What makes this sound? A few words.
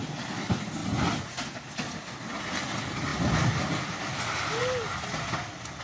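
engine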